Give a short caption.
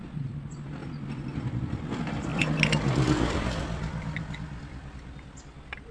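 Small metal parts handled.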